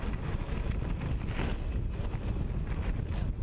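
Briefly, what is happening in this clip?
Wind buffeting the microphone of a mountain bike descending a rocky gravel trail, over the rumble of the tyres and the rattle of the bike on stones. Occasional sharp clicks and knocks ride on top.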